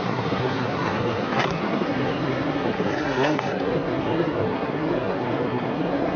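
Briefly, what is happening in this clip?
Waterfall and river white water rushing in a steady, even noise.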